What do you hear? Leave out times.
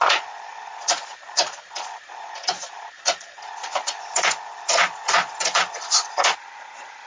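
Hand tools working a wooden dovetail joint.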